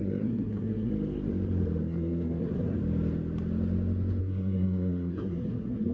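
Nissan 240SX S14 drift car's engine idling, its pitch shifting slightly up and down a few times.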